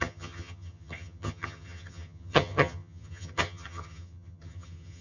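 Tarot cards being handled and laid down: a scatter of light taps and clicks, with two louder snaps close together about two and a half seconds in and another a second later.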